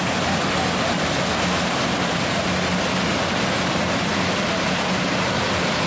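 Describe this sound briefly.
Steady rush of a shallow creek running over rocks.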